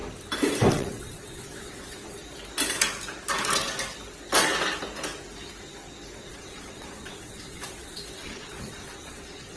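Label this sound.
dishwashing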